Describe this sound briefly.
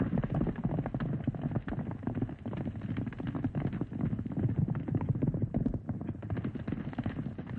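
Horses galloping hard: a fast, dense run of hoofbeats on a dirt trail, heard on a 1930s film soundtrack.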